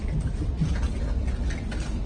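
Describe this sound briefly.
Ring-tailed lemurs eating lettuce leaves: many small crunches, rustles and clicks of chewing and handling greens, over a steady low hum.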